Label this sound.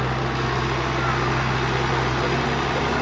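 tractor engine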